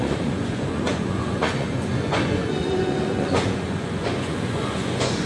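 LHB passenger coach running along the track, heard from its open doorway: a steady rumble of wheels on rail with irregular clacks as the wheels cross rail joints and points. A faint wheel squeal comes in briefly about three seconds in.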